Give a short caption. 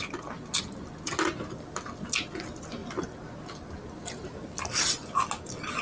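Close-up chewing and crunching of crispy fried pork belly, a steady run of small crackling clicks and wet mouth sounds, with several louder crunches scattered through.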